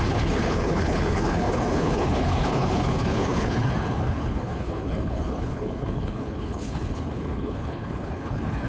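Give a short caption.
Road traffic going by.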